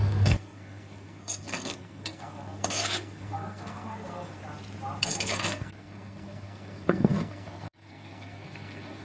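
A spoon stirring prawns, onion and green chillies in a terracotta clay pot, with scattered scrapes and knocks of the spoon against the pot over a steady low hum.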